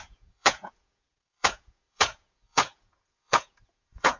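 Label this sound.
impacts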